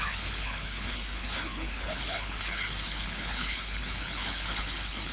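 Water jet from a fire hose spraying onto a burnt-out van and the road, a steady rushing hiss over a low rumble of wind on the microphone. Voices and a short laugh come in about halfway through.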